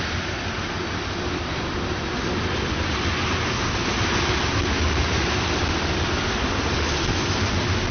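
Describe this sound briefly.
Freight train of tank cars rolling by: a loud, steady rumble and rattle of steel wheels on the rails, with a low drone underneath.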